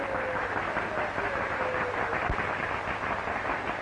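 Dinner audience applauding, many hands clapping at once. The applause starts suddenly. A faint tone slowly falls in pitch through the first half, and there is a single sharp click about two and a half seconds in.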